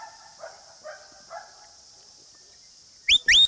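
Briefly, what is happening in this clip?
Huntaway dog barking at a distance as it works cattle.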